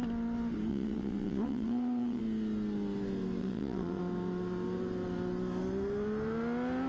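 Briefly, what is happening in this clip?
Honda CBR600RR inline-four engine heard from the rider's seat under hard riding. It climbs in pitch as it accelerates, drops sharply at each upshift, and sinks more slowly as the throttle closes, several times over, with a low rush of wind underneath.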